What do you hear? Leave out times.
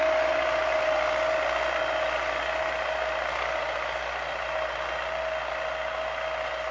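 MTZ-80 tractor pulling a mounted plough through manured soil: a steady high whine over mechanical running noise, growing gradually fainter as the tractor moves away.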